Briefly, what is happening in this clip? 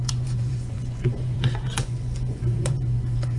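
Trading cards being handled and flipped through by hand: light clicks, ticks and slides of card stock, scattered irregularly over a steady low hum.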